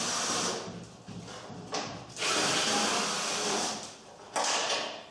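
A tool unfastening the bolts along the top of a VAZ-2110's front wing as the wing is taken off. It comes in two stretches of rasping noise, the second starting about two seconds in, with a sharp knock near the end.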